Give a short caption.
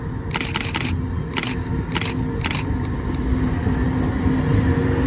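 DUEWAG/Siemens MGT6D tram passing close on wet rails, with a steady electric motor hum and wheel-on-rail rumble that grow louder as it nears.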